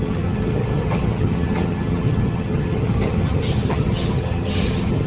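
Diesel train idling with a steady low hum. A little past halfway come about four short hisses of air, one after another.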